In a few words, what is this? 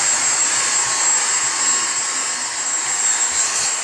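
vacuum cleaner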